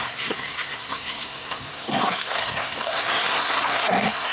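Shallow river water splashing and trickling as a man wades and moves a woven basket through it. Two short vocal sounds that fall in pitch come from him, about two seconds in and again near the end.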